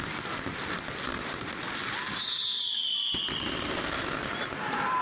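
Daytime fireworks going off: a dense, rapid crackle of firecracker reports, broken about two and a half seconds in by a short falling whistle and then one sharp bang.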